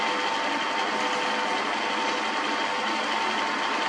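Steady machine noise with a constant hum, unchanging throughout.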